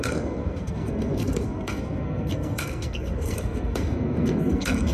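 Pickleball paddles striking a plastic ball, sharp pocks about a second apart, over a steady low rumbling background noise.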